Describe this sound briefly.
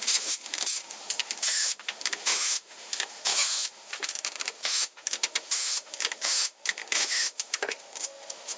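Cordless drill with a Phillips bit backing screws out of a Yamaha MOXF8 keyboard's case, running in many short bursts with clicks in between.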